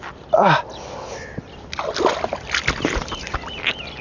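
A man lets out one long pained groan that falls in pitch, then scoops river water with his hands and splashes it onto his face, a run of small splashes. He is rinsing a six-spotted ground beetle's acrid defensive spray from his eyes.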